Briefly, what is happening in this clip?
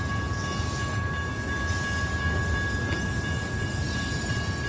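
Freight train of autorack cars rolling past: a steady rumble of wheels on rail, with a steady high two-note tone held throughout.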